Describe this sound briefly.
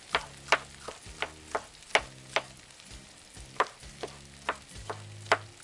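Chef's knife chopping a red bell pepper on a wooden cutting board.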